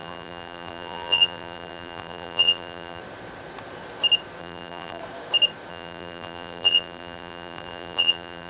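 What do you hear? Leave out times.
Samsung NX10 camera's autofocus-confirmation beep.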